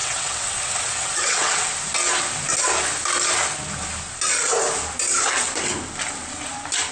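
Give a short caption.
Potato curry sizzling in a steel kadai: a steady frying hiss.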